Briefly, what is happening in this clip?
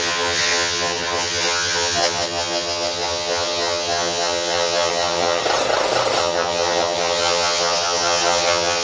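Radio-controlled scale construction machines (skid steer loader, dozer, cable shovel, dump trucks) working in dirt: a steady mechanical whir with a fast, continuous rattle.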